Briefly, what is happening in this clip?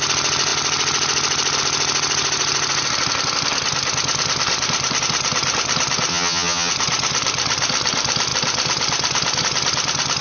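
A 1936 Briggs & Stratton Model H single-cylinder, air-cooled four-stroke stationary engine running steadily with an even firing beat.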